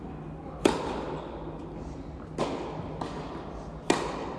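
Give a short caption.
Tennis ball struck back and forth in a rally.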